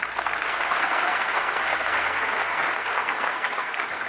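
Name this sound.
audience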